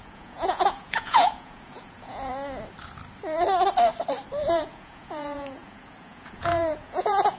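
Baby babbling and laughing in short high-pitched bursts with brief pauses between.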